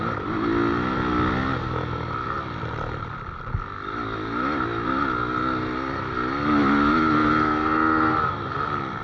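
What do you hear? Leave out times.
Motocross bike engine, heard from on the bike as it is ridden hard around a dirt track.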